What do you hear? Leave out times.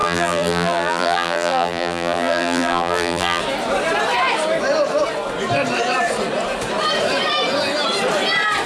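Crowd of boxing spectators talking and calling out over one another, a steady babble of many voices.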